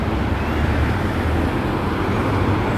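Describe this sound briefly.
Steady city traffic noise, a continuous rumble and hiss.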